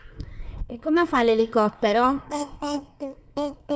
Paolo VI TA, Italia - Le mie prime parole
elicottero... aereo.... mamma, papà, nonna e nonno... e Daaaaa!